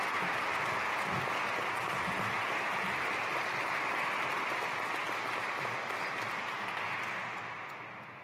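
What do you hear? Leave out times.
An audience applauding steadily.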